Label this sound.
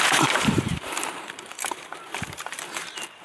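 leaf rustling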